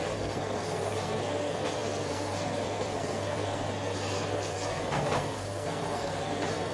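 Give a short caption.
Canister vacuum cleaner running steadily as its floor nozzle is pushed over a laminate floor, with a few light knocks of the nozzle.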